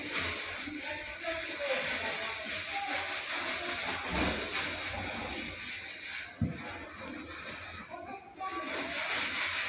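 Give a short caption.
Scrubbing inside a commercial oven's cavity: a long rubbing noise broken by several short pauses.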